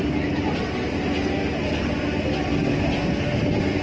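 Steady low diesel drone with a hum from the engines of the moored ro-ro car ferry Masirei, running at the berth.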